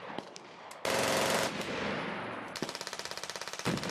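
Automatic gunfire: a loud burst about a second in that trails off into echo, then a rapid, even string of shots near the end.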